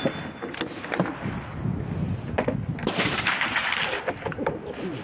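A rifle shot about three seconds in, sudden and then dying away over about a second, with a few light clicks before it.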